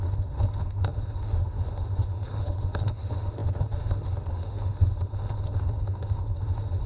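Steady low rumble and buffeting on a mountain bike's action-camera microphone as the bike climbs slowly along a rough, muddy track, with a few sharp knocks from the bumps.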